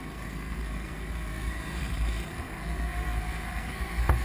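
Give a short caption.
Go-kart engine running hard under a close onboard microphone.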